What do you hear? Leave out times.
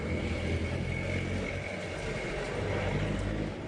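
A motor vehicle engine running close by.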